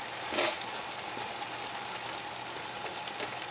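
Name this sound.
frying pan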